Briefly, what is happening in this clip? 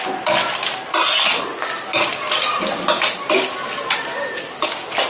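A metal utensil stirring chicken pieces through thick marinade in a stainless steel bowl, with irregular clinks and scrapes against the bowl.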